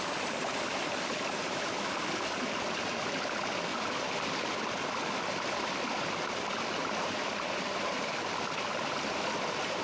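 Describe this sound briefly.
Mountain river rushing steadily over stones, an even, unbroken flow of water.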